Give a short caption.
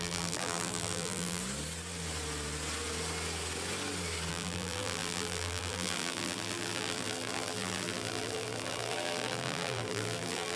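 Diesel off-road 4x4's engine revving hard under load, its pitch repeatedly rising and falling as the throttle is worked.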